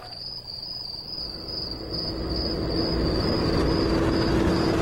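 A steady, high, insect-like trill, slightly pulsing, starts about half a second in and carries on. A low steady hum and rumble build gradually beneath it over the second half, fitting a car approaching on a dirt road.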